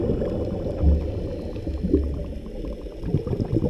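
Underwater ambience picked up by a submerged camera: a low, churning rumble of moving water, with faint scattered clicks.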